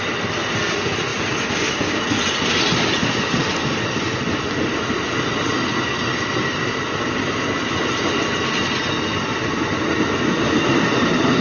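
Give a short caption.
Amtrak passenger train's stainless-steel cars passing at speed.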